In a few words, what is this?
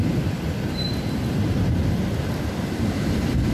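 storm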